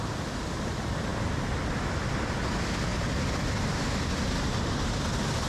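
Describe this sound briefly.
Stormy sea surf.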